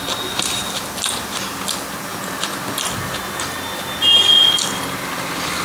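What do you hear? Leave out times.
Close-miked eating sounds: someone chewing rice and omelette with the mouth closed, with wet mouth clicks and smacks and the soft squish of fingers mixing rice on a plate.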